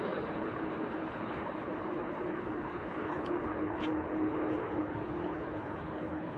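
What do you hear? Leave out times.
Boeing 747-400F's four jet engines running on a low landing approach: a loud roar with a whine that slowly falls in pitch as the jet passes.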